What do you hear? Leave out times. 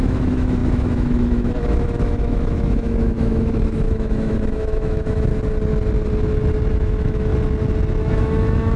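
BMW S1000R inline-four engine running at highway cruising speed under heavy wind and road rush.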